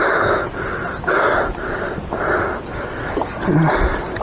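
A person breathing heavily in short rushes, about half a second each, while playing a hooked carp on rod and reel, with a brief low hum near the end.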